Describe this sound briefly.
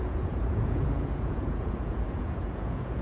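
Steady low outdoor rumble with a noise haze.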